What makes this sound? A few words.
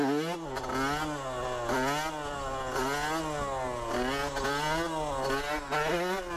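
dirt bike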